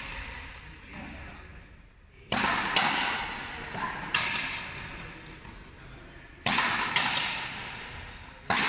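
Frontenis rally: the hard rubber ball cracked by rackets and smacking off the frontón's front wall, sharp hits coming mostly in pairs about half a second apart, every couple of seconds, each with a long echo ringing through the hall.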